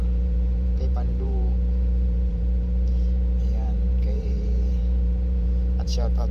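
A steady low mechanical hum under intermittent talking, with a few sharp clicks near the end.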